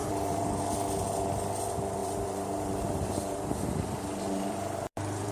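Outboard motor idling steadily on a boat out of the water on its trailer, at an even engine speed with no revving. The sound cuts out for an instant about four and a half seconds in.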